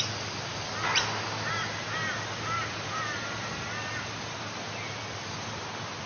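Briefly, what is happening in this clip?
Small birds chirping and chattering in date palms, with bursts of quick high chirps and short warbling calls. Under them runs a steady low rumble and a thin high hiss.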